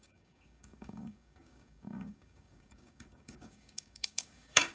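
Marker pen writing on paper: a string of short scratchy strokes, with a sharp click near the end.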